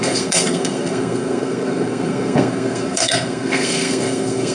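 A metal utensil clinking a few times against the glass dressing bowl and salad plates, with two clinks close together about three seconds in, over a steady low hum.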